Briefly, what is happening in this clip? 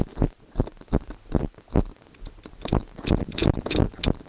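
Footsteps and handling knocks.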